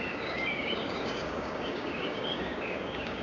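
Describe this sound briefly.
Steady outdoor background noise with small birds chirping.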